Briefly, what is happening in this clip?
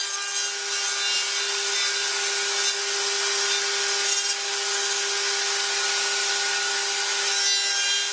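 Plunge router running at full speed with a steady high whine, its spinning bit cutting wood as it is guided through the slots of a dovetail template; the cutting noise shifts a little as the router moves from slot to slot.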